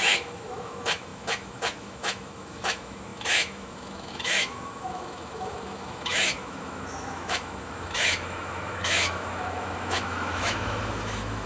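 Eurasian red squirrel calling: a series of short, harsh, noisy chucks and huffs, about fifteen of them, spaced irregularly from half a second to two seconds apart.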